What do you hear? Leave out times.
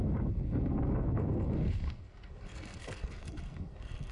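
Wind buffeting the microphone on open water, a loud low rumble with a few sharp clicks.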